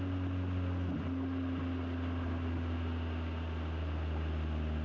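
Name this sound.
car engine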